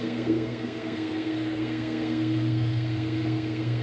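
Rotary floor buffer running steadily as it screens a finished hardwood floor between coats of finish: a constant motor hum with a hiss from the screen on the floor.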